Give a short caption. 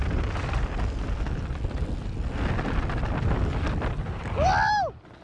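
Wind buffeting an onboard camera's microphone and mountain bike tyres rumbling over a dirt downhill trail at speed, a steady loud noise.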